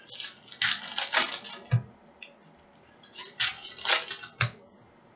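Foil wrapper of a 2019-20 Panini Prizm basketball retail card pack crinkling as it is torn open and pulled apart by hand, in two bursts of about a second and a half each, with a dull thump at the end of each.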